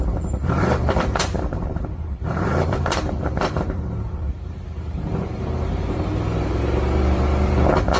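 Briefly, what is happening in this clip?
BMW M550i's twin-turbo V8 revved repeatedly at a standstill through a Brillante valved exhaust, each rev rising and falling in pitch.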